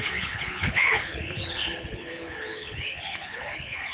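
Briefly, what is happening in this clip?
Birds chirping and calling: many short chirps throughout.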